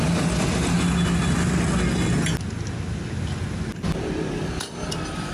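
A low steady rumble that cuts off abruptly, followed by quieter workshop handling with a couple of sharp metal clinks from tractor gearbox parts being moved.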